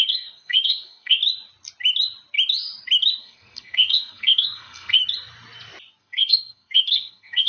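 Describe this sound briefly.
Caged prenjak tamu singing.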